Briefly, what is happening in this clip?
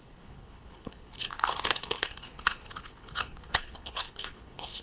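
Steel hook knife cutting out the bowl of a carved wooden spoon: a series of short, uneven cutting strokes, each shaving a curl of wood, with brief pauses between them.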